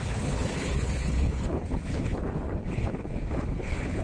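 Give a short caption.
Wind buffeting the microphone over road and engine noise while riding in an open auto-rickshaw.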